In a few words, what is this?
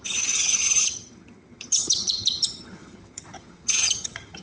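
baby bird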